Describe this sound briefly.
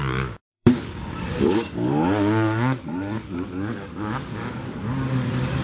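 Several off-road dirt bike engines revving hard, rising and falling in pitch, as the bikes struggle up a steep dirt hill.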